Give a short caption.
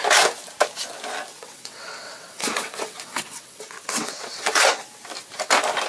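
Scattered sharp plastic clicks and knocks with light rustling, from a Nerf blaster being handled and loaded.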